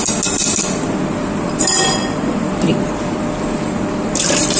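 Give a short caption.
A utensil beating yogurt in a plastic jug.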